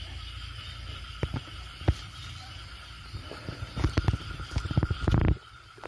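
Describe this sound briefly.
Footsteps and rustling through undergrowth.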